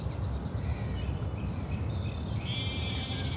This is the beautiful sound of a field of sheep, first thing in the morning. There are ewes and lambs together, and many birds in the woodland area beside them. At 9am, it's beautifully peaceful here and you can hear the skylarks who live on this organic farm in harmony with their sheep buddies.
Reading, UK, 1 May 2017, 08:43